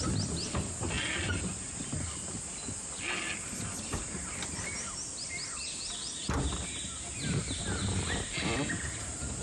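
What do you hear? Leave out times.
Forest ambience: a steady high insect drone.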